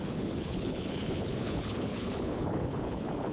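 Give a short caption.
Steady low rumble of road and engine noise from a car driving slowly along a street.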